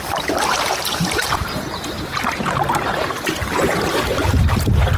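Canoe paddling: soft splashes and drips of water from the paddle strokes. Gusts of wind buffet the microphone near the end.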